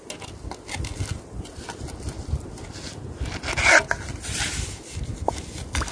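Soft scrapes and small clicks of a plastic PVC pipe being pressed and worked into wet sand under shallow water over a burrow, with one short, louder sound about four seconds in.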